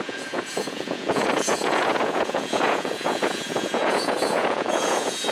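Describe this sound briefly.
Freight train of covered grain hopper cars rolling past: a steady rumble and rattle of steel wheels on the rails, with many short clanks and knocks from the wheels and couplings.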